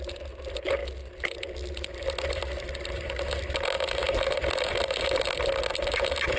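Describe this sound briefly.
Hardtail mountain bike ridden on a dirt singletrack, heard through a handlebar-mounted camera: tyres rolling with a steady rumble and the bike and camera mount rattling, with sharp knocks over bumps.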